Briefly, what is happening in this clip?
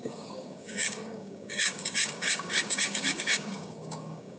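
A spoon scraping the seeds and spongy pith out of a halved bitter melon.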